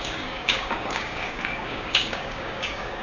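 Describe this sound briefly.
Close-miked eating sounds of someone chewing a mouthful of grilled pork jowl and rice.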